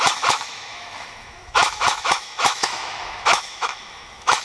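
Airsoft guns firing semi-auto shots: about a dozen sharp snaps in loose groups. There are three at the start, a quick run of five around two seconds in, then a few single shots toward the end.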